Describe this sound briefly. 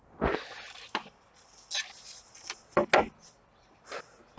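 Irregular knocks and taps of a stainless steel bar frame being fitted around a maple board on a workbench, about eight in all.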